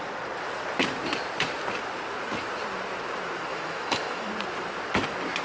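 Steady outdoor hiss broken by about five sharp, brief knocks, the last two as sneakers come down on a wooden picnic table top during a bodyweight workout.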